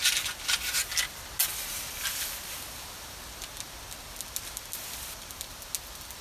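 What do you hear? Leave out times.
Dry split kindling sticks clicking and knocking against each other as they are laid crosswise into a small fire lay.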